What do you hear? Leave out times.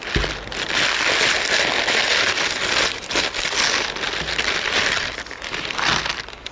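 Paper bakery bag crinkling and rustling as it is opened by hand and a bread roll is taken out.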